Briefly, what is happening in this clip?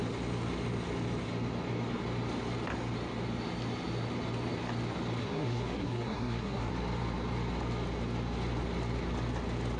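Steady low electric hum of a rolled-ice-cream cold plate's refrigeration unit running, with a few faint light ticks.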